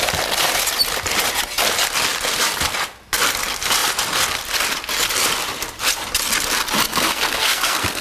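Aluminum foil crinkling and crackling as gloved hands pull it open and peel it back from a smoked pork butt, with a brief break about three seconds in.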